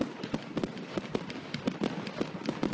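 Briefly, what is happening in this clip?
Fireworks display at full barrage.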